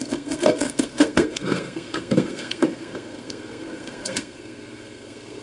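A folding knife cutting through the packing tape on a cardboard box, with sharp clicks and scraping that stop about four and a half seconds in.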